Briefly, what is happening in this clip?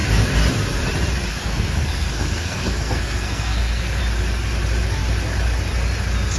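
Low steady rumble of safari vehicles idling, with a couple of faint high chirps.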